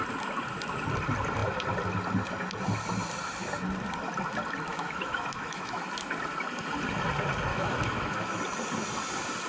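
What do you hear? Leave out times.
Scuba diving underwater ambience heard through a camera housing.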